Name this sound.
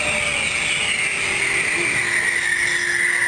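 fireworks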